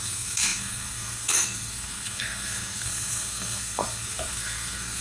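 Onion and spice masala sizzling steadily in hot oil in a non-stick pan, just after a little water is poured in, while a plastic spatula stirs it. Two sharp knocks come in the first second and a half, and a softer one about four seconds in.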